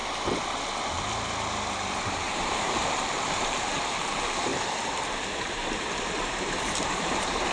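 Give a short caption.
Car driving through a shallow, rocky river, heard from inside the cabin: a steady rush of water against the tyres and body over the low hum of the engine.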